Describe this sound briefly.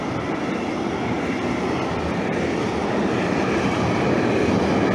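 Container freight train hauled by an electric locomotive passing close at speed.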